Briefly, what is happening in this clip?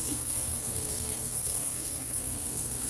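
Shower running.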